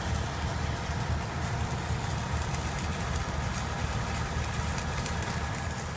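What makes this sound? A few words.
engine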